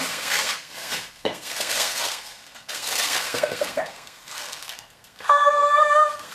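Paper wrapping rustling and crinkling as it is lifted out of a cardboard box, with a short held vocal note, about a second long, about five and a half seconds in.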